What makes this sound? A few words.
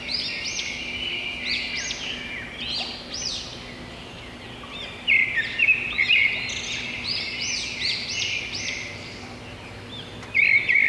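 bird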